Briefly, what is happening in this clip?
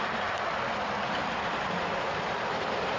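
Model of a rebuilt Merchant Navy class steam locomotive with a rake of Pullman coaches running along the layout's track: a steady rolling rattle of the wheels on the rails.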